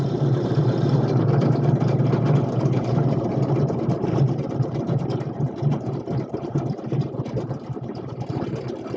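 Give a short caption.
Benchtop drill press running with a steady motor hum while boring into a block of pine with a spade bit.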